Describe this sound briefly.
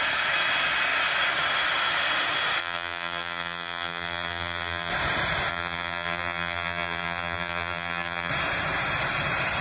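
Twin General Electric F404 turbofan engines of an F/A-18 Hornet running as the jet taxis, a steady jet whine with a loud rushing roar.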